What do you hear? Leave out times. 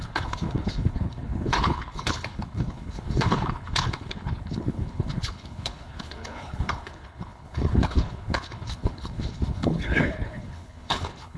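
Frontenis rally.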